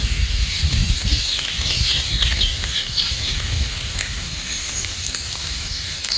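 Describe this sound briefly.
Small birds chirping and singing, many short high calls all through, over a steady patter and hiss of light rain.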